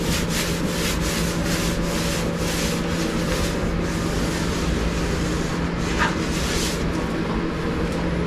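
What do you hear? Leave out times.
Sticky tack cloth wiped over a primed car door panel, a long run of short rubbing strokes, over a steady low hum.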